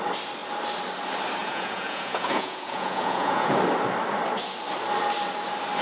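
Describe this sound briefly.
Sheet-metal press shop din: steady machinery noise with a high whine that fades in and out, and frequent sharp metallic clanks as steel sheets are handled.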